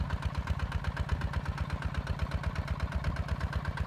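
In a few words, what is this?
tractor engine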